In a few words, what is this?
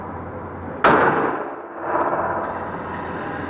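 pistol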